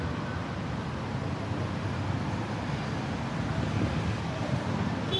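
Steady road traffic noise from cars and buses passing through a busy city intersection, with a brief high chirp near the end.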